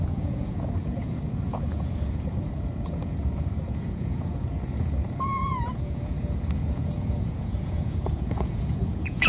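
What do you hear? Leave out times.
Outdoor ambience: a steady low rumble with a thin, high pulsing drone above it, and a few faint, short squeaks and chirps scattered through.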